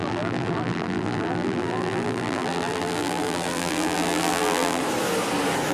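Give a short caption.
A field of dirt-track Modified race cars running their V8 engines hard around the oval, the engine notes rising and falling as the cars throttle through the turns and pass by.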